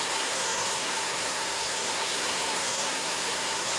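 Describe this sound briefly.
Forest ambience.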